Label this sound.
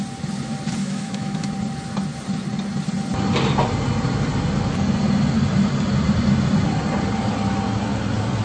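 gas burner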